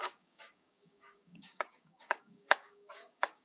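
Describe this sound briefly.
Knife chopping food on a cutting board.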